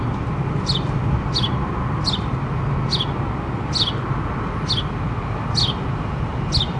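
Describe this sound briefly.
House sparrow chirping steadily.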